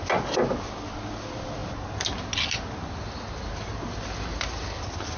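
Sharp clicks of the accelerator cable's end nipple and the throttle linkage being worked apart by hand. Two loud clicks come just after the start, two more about two seconds in, and faint ticks near the end, over a low steady hum.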